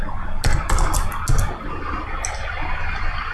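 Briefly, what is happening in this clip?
Computer keyboard typing.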